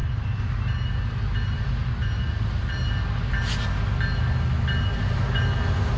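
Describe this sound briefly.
Air horn of a Kansas City Southern SD70ACe diesel locomotive leading a freight train.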